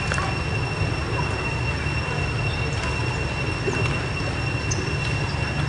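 Outdoor background noise: a steady low rumble with a thin, constant high-pitched whine over it and a few faint clicks. No clear animal call stands out.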